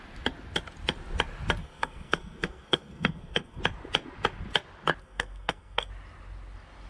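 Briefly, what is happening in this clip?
A large knife chopping into a birch spoon blank held upright on a wooden block, roughing out its shape.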